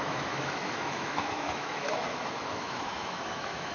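HO-scale model train rolling along the track, with a steady hiss of wheels and motor and a couple of faint clicks around the middle.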